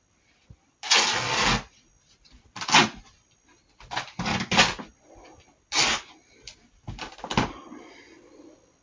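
T-shirt fabric being ripped apart by hand in a series of short tearing rips, about six in all, the longest about a second in.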